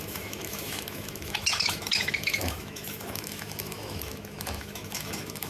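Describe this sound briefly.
Budgerigars pecking at seed in a dish inside a wire cage.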